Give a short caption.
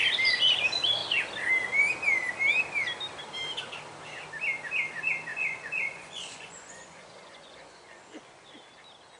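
Songbirds singing.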